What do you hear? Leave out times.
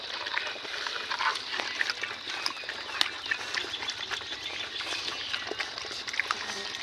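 Puppies and a grown dog eating together from a shallow pan: a steady patter of chewing, lapping and small clicks against the dish.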